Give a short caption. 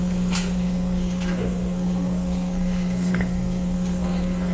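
Steady low electrical hum throughout, with a few faint rustles and taps as Bible pages are turned at the pulpit.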